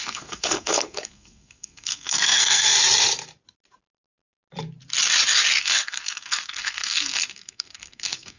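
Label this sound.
candy beads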